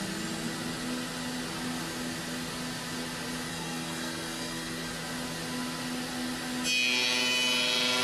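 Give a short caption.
Biesse Rover 35 CNC machining centre running while machining a wooden door-frame piece: a steady machine hum with several fixed tones.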